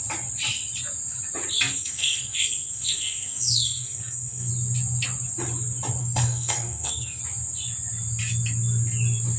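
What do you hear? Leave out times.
A steady high insect drone, like crickets or cicadas, with scattered short bird chirps and clicks over it, and a low rumble that comes and goes underneath.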